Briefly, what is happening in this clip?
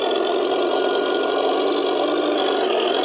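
Simulated truck engine sound from the Tamiya Unimog RC scale truck's sound unit, running steadily with small shifts in pitch as the truck crawls.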